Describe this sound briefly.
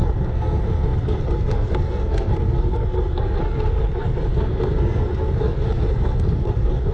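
Steady rumble of a moving scooter: wind on the camera's microphone and the wheels rolling over the road, with a faint steady whine running throughout.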